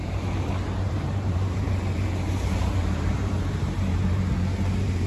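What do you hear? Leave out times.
A car driving along: a low engine drone with tyre and road noise.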